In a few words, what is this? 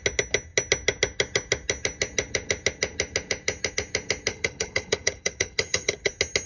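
punch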